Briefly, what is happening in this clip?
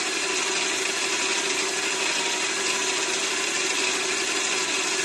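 Mini lathe running with a fly cutter in the chuck, taking a light finishing cut of less than a thousandth, while a cordless drill turns the cross-slide feed screw. A steady mechanical whir with a constant hum.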